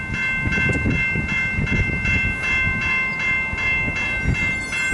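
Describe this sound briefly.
Level crossing warning bells ringing continuously in a steady, even rhythm.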